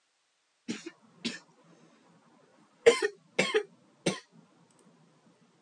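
A person coughing five times: two smaller coughs about a second in, then three louder coughs in quick succession.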